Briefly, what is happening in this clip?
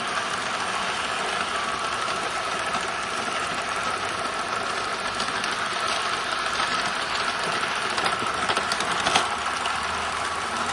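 LGB garden-scale model train running on its track, heard from close by. A steady gear whine carries throughout, with occasional sharp clicks as the wheels cross rail joints or points.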